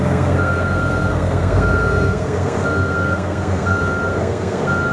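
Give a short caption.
Diesel engines of Caterpillar excavators and a wheel loader running steadily under load.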